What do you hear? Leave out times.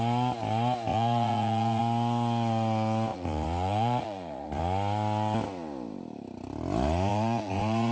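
STIHL MS 070, a big single-cylinder two-stroke chainsaw, ripping lengthwise through a log at high revs.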